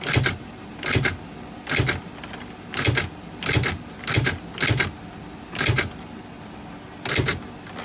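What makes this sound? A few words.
typewriter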